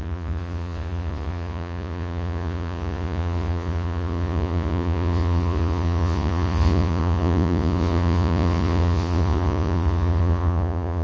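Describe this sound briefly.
City street traffic noise, steady throughout.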